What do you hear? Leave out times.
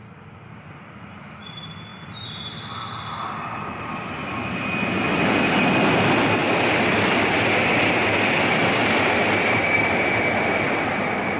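Kyushu Shinkansen N700-series bullet train passing through the station at speed (about 260 km/h) without stopping.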